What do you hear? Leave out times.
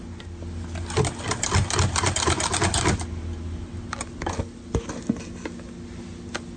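Wire whisk stirring a thick cream-cheese and cream mixture in a glass bowl, its wires clicking against the glass in quick runs of taps with pauses between.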